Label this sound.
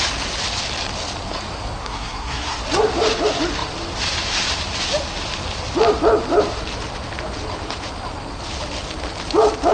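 dog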